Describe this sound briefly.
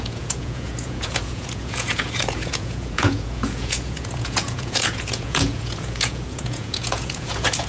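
Trading cards being flicked through by hand and dropped onto stacks: scattered light clicks and taps of card on card at an uneven pace, over a low steady hum.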